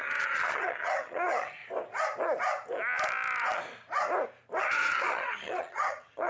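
Belgian malinois barking over and over, in loud excited barks that come every half second to a second.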